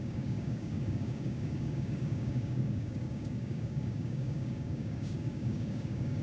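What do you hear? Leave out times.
Steady low rumble of a Boeing 787-9's engines and rushing air heard inside the passenger cabin, climbing after takeoff.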